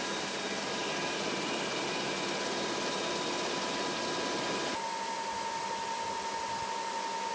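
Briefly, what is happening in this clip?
UH-60 Black Hawk helicopter's twin turboshaft engines and rotor drive heard inside the cabin with the side door open: a loud, steady turbine whine with several held tones over a dense rushing noise.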